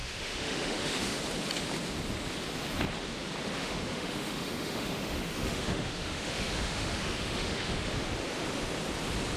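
Wind buffeting the microphone in a steady, gusty low rumble. Faint brushing and crunching come through now and then as someone walks through snow-covered bamboo grass.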